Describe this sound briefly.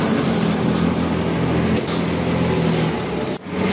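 Engine of a 6x6 M35A2 army truck running steadily as the truck creeps through a tight street, with two brief sudden drop-outs where the footage is cut.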